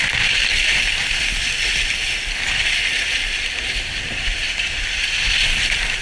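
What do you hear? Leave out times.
Skis hissing and scraping over packed snow in a continuous run, growing louder and fading again several times, with a low steady rumble beneath.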